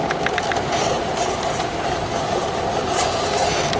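Electric motor and gearbox of an RC scale crawler running steadily, a constant whine, with a few light clicks in the first second.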